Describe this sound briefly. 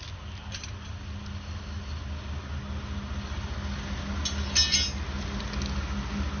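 Low steady rumble of a diesel locomotive running on the adjacent track.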